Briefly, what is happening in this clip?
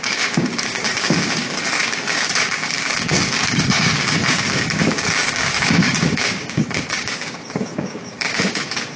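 Fireworks going off: a dense, continuous crackling of many small pops, broken by a few sharper bangs.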